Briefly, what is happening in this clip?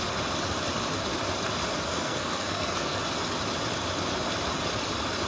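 Small creek waterfall splashing over rocks into a pool.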